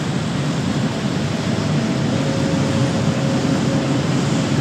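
Freight train of loaded two-tier car-transporter wagons rolling past: a steady rumble of wheels on rail, with a faint thin whine in the middle.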